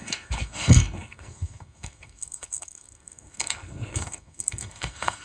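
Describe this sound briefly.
Paper and card stock being handled on a craft table.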